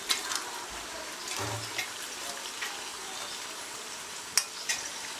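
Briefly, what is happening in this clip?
Chopped tomatoes frying in hot oil with onions and green chillies in an aluminium pressure cooker, with a steady sizzle.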